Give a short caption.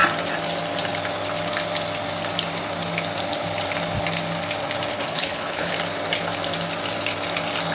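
Chicken pakoda pieces deep-frying in hot oil: a steady sizzling hiss.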